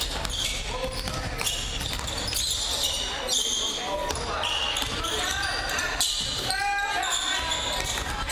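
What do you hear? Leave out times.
Indoor basketball game: the ball dribbling on the hardwood court and sneakers squeaking in many short, high chirps as players move, over a steady hum of spectators talking and calling out.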